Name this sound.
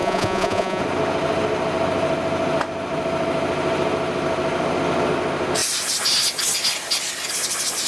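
drill press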